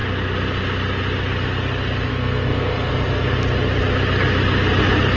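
Tractor engine idling steadily, a low even hum that grows slightly louder toward the end.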